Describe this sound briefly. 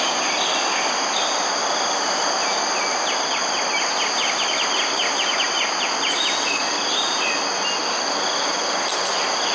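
Steady chorus of insects shrilling at several high pitches at once, over a broad background hum, with scattered bird chirps.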